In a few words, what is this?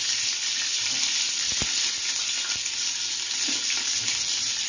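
frying onions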